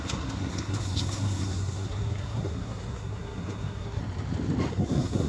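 Boat engine running steadily with a low rumble, with a few faint clicks in the first second or so. Wind buffets the microphone toward the end.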